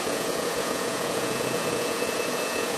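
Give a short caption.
Handheld hair dryer blowing steadily as it dries a dog's fur.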